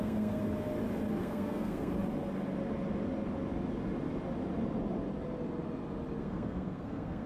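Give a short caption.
Electric cogwheel (rack) train running downhill, heard from the driver's cab: a steady low running rumble with a faint motor whine that slowly drops in pitch.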